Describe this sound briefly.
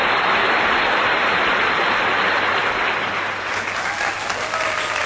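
Ground pork in tomato sauce sizzling and bubbling in a frying pan: a loud, steady hiss that slowly fades.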